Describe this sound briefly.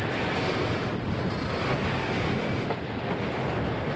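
Loaded freight wagons of a steel train rolling past in a steady, continuous rumble of wheels on rail, with a light clatter of wheels over the rail joints.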